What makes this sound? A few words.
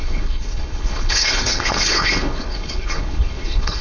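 bird wings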